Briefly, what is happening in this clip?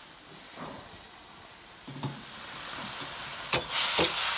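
Sliced bamboo shoots stir-frying in a wok.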